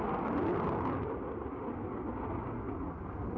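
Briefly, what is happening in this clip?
Jet aircraft flying past.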